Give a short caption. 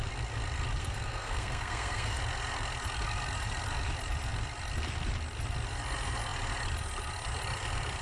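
Wind buffeting the camera's microphone and tyres rumbling over a dirt single track as a gravel bike descends: a steady, heavy low rumble with a hiss above it.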